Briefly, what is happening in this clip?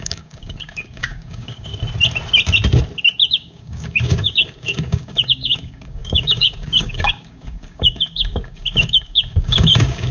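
Three-week-old chicks peeping, with quick runs of short high chirps throughout, while they peck feed from a ceramic dish.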